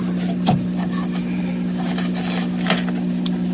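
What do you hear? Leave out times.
Handling noise from a metal scanner chassis being moved and turned on the workbench: three short knocks, the first the loudest, over a steady low hum.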